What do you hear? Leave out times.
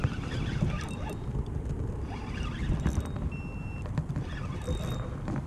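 Steady low rumble of wind on the microphone and water moving along the hull of a fishing kayak underway.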